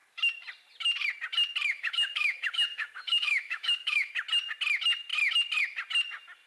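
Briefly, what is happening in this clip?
Grey francolins calling.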